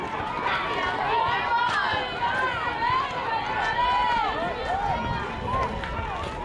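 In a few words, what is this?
softball bat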